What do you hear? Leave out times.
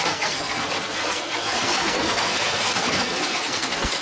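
Heavy hail pelting down: a dense, continuous clatter of hailstone impacts.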